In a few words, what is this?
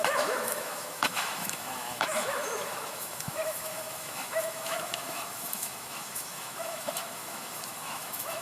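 stick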